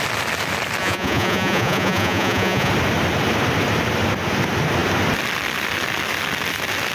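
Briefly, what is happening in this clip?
Steady rain falling, an even hiss that shifts in tone a few times.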